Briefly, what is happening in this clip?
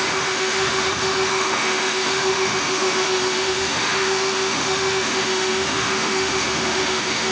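Three-motor industrial wet/dry vacuum cleaner running steadily: an even rush of air with a constant hum and a fainter high whine.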